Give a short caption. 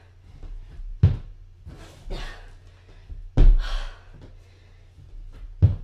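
A person doing burpees on a wooden floor.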